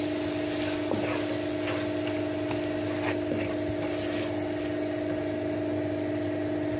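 Onion-tomato masala with ground spices sizzling in oil in a kadhai, with a few light spatula scrapes against the pan, over a steady low hum.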